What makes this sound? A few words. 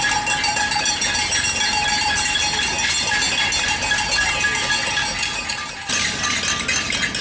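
cowbell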